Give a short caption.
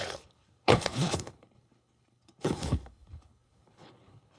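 A woman crying.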